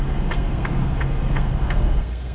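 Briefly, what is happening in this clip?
Freightliner Cascadia semi truck's diesel engine heard from inside the cab, a steady low rumble that swells briefly as the truck pulls ahead.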